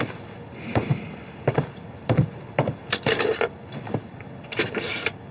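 Old candlestick telephone being handled: a string of light, irregular clicks and knocks, some in quick little clusters.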